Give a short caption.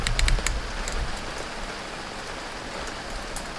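Light clicks and taps of small metal carburetor parts and a screwdriver being handled on a towel, over a steady hiss.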